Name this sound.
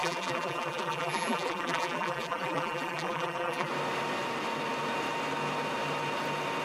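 lathe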